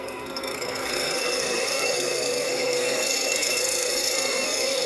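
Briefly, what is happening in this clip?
Queen City 12-inch pedestal grinder with a 36-grit wheel grinding a steel rebar bar: a harsh grinding noise over the steady hum of the running wheel.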